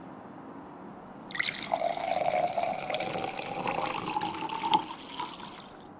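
Liquor poured from a glass bottle into a ceramic mug. It starts about one and a half seconds in and runs for about four and a half seconds, its pitch rising a little as the mug fills, then stops.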